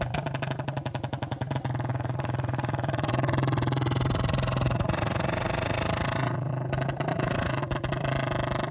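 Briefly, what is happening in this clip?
Suzuki Raider 150 Fi's single-cylinder four-stroke engine through an open-pipe exhaust with a Vmax elbow, ridden at speed through the gears. For most of the time the note breaks up in many short drops.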